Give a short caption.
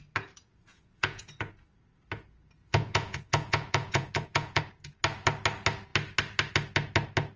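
Chinese cleaver mincing garlic on a cutting board: a few faint clicks.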